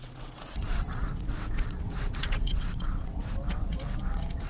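Light metallic clicks and clinks of bolts being handled and started into the base collar of a benchtop drill press to hold the column tube, over a low steady rumble that sets in about a second in.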